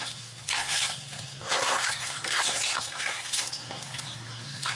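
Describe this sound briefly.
Water in a steel basin sloshing and splashing in short irregular bursts as hands wash baby monkeys in it.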